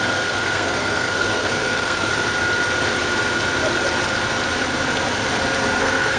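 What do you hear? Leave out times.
Ikegai NB130P CNC horizontal boring mill milling aluminium under flood coolant: a steady hiss of coolant spray and cutting with a constant high whine from the spindle drive.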